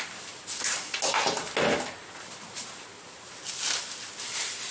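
Bubble wrap crinkling and rustling in irregular bursts as it is pulled off a laptop palmrest, loudest a little before two seconds in. A short knock comes at the very start.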